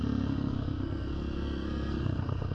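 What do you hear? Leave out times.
Sport ATV engine running under throttle on a dirt trail, its pitch rising and falling as the rider opens and closes the throttle.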